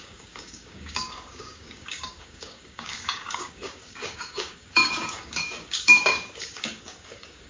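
A metal spoon scraping and clinking against ceramic bowls, with chopsticks tapping, as people eat at a table. Quiet scattered clicks, with a few short ringing clinks about four and a half to five and a half seconds in.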